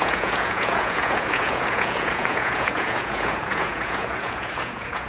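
Audience applauding, with one pair of hands clapping close to the microphone; the applause dies down near the end.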